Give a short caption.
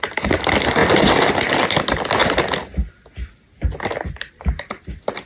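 A plastic cat-treat bag being crinkled and rustled, in two longer bursts of crackling with scattered small ticks and taps between them.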